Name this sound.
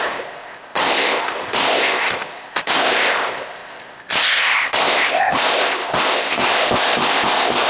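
rifle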